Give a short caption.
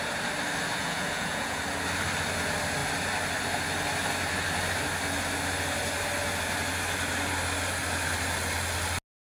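Large Hitachi hydraulic excavator's diesel engine running steadily under digging load, with a few short knocks.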